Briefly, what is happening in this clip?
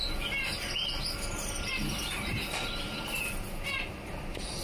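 Gouldian finches chirping: runs of short, high chirps in quick series, with a few thin whistled notes.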